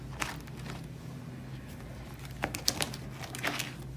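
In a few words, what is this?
plastic sleeves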